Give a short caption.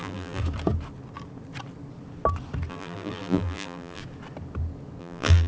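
Axe chopping wood.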